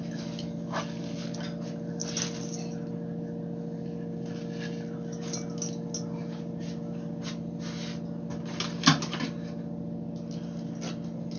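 Chopped fenugreek leaves tipped and settling into a steel bowl of gram flour: faint rustles and light taps over a steady low hum, with one sharper knock on the bowl about eight and a half seconds in.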